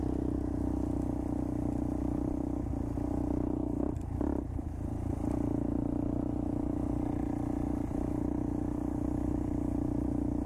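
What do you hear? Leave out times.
Vehicle engine running steadily under way, a loud even drone with a few brief dips in the engine note.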